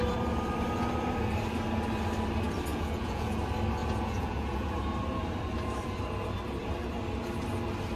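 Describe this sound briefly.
Tractor engine running while pulling a loaded manure spreader.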